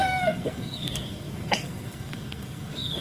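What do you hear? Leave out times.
Chickens clucking, mixed with the sharp clicking chatter of a Maine Coon cat watching them as prey, and three short high falling chirps.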